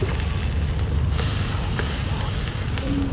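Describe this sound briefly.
Open wood fire under a wire grill, hissing steadily with a few faint crackles as a cow's head is singed in the flames.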